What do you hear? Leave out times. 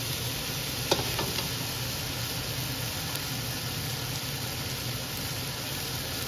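Pork and vegetables sizzling steadily in oil in a steel wok during a stir-fry, over a steady low rumble.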